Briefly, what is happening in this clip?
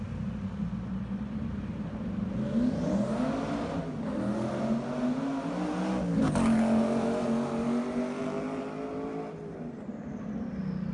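Twin-turbocharged V8 Audi R8 accelerating hard past.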